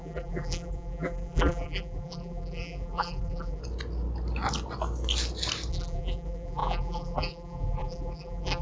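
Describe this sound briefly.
Close-miked chewing of a cheesy pizza slice: soft wet mouth clicks and small crunches of crust.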